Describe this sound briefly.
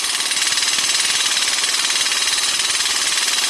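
Pneumatic impact wrench (air gun) hammering on a rust-seized suspension bolt that has been heated with a blowtorch. A couple of short blips.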